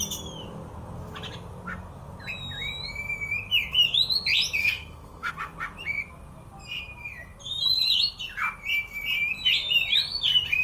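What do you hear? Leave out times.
Oriental magpie-robin singing: rapid, varied whistled phrases in bursts with short pauses.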